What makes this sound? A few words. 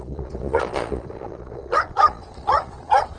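dog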